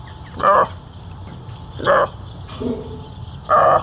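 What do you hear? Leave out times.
Golden takin calling.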